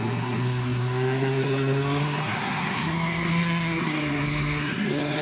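A Tata log truck's diesel engine running as the truck crawls down a steep muddy track under its log load, its pitch wavering a little and growing louder as it approaches. A brief higher-pitched tone sounds near the end.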